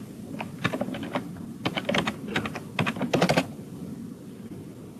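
Typing on a computer keyboard: an irregular run of key clicks for about three and a half seconds, with the loudest quick flurry of keystrokes just before the clicking stops.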